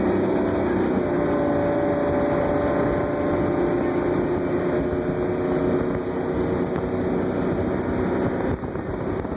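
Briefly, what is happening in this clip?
Crown Supercoach Series 2 bus under way, heard from inside: its engine runs steadily under a haze of road and wind noise.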